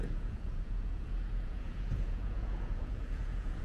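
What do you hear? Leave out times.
Outdoor urban ambience: the steady rumble of road traffic, with a few brief high tones scattered through it.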